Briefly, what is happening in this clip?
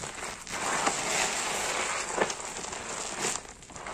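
Hands scratching and squeezing a stiff, porous car sponge soaked in thick soap suds: wet crackling and crunching in irregular strokes with brief pauses.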